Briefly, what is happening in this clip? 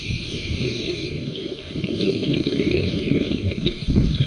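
Scuba diver breathing through a Scubapro regulator underwater.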